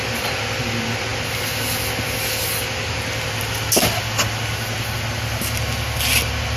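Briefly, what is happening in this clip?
Steady low room hum with a few short, sharp knocks.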